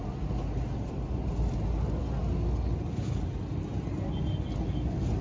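Steady low rumble of street noise with a few faint clicks of handling over it.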